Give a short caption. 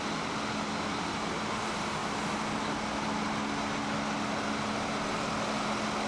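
City bus engines running at a bus station.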